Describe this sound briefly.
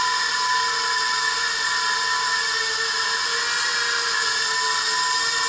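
Eachine Turbine QX70 micro FPV quadcopter in flight: a steady high-pitched whine from its small brushed motors and propellers, the pitch wavering slightly up and down as the throttle changes.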